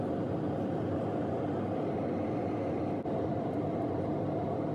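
Steady engine and air noise inside the cabin of a Southwest Airlines Boeing 737 in flight, heard through a phone. It breaks briefly about three seconds in.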